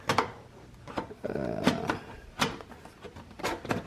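Handling noise of parts in a car's engine bay: a few irregular knocks and clicks, with a short scraping rub about one and a half seconds in, as hands work around the radiator and plastic coolant overflow tank.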